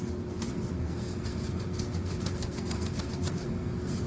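A paintbrush scrubbing back and forth over a painted wooden cabinet door, a quick run of scratchy bristle strokes as wet chalk paint is blended, over a steady low hum.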